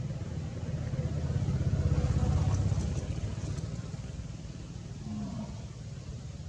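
Low rumble of a passing motor vehicle's engine, swelling to its loudest two to three seconds in and then fading away.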